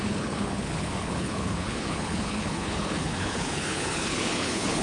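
Case IH 8930 super stock pulling tractor's diesel engine running flat out under load as it drags the sled down the track: a loud, steady roar.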